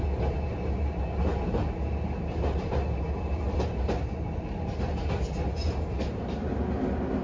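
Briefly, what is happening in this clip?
Heritage tram running along the track: a steady motor hum and wheel noise.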